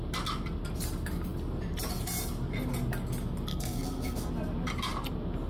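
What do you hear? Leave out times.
Eating utensils clinking now and then against dishes, a few separate light clicks over a steady low hum.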